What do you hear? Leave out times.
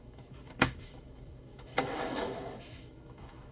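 LEGO bricks clicking and knocking as pieces are pressed onto a build: three sharp clicks, the last two loudest.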